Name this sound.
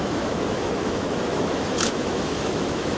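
surf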